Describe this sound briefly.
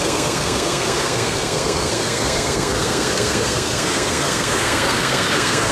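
Mountain stream rushing over rocks, a steady hiss of water.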